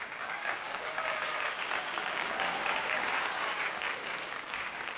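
Crowd applauding: dense clapping that starts suddenly, holds steady, then fades out near the end.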